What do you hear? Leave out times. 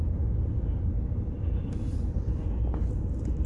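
Freight train of intermodal well cars and covered hoppers rolling past: a steady low rumble of wheels on rail.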